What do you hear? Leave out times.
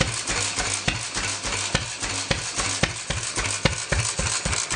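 A 4 hp Sundial stationary engine running steadily, its flywheels turning, with a rapid, even metallic clicking over a low engine hum.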